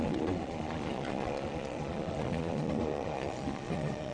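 Onboard running sound of a JR Central 313 series 1100-subseries electric multiple unit: wheels clacking over rail joints over a steady low running hum, with a faint steady whine coming in near the end.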